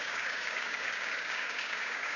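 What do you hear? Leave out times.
Audience applauding in a lecture hall.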